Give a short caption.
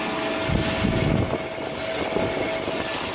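Jumbo paper roll slitting machine running: a steady motor whine over an even hiss.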